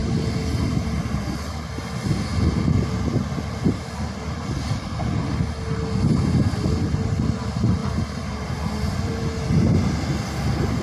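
Hyundai hydraulic excavator's diesel engine running as the boom and bucket work, an uneven low rumble with a faint steady tone that comes and goes.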